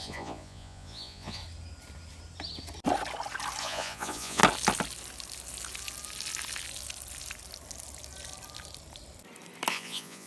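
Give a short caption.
Water pouring from a tin can punched with holes, trickling and spattering onto the soil of a seedling bed in two longer spells.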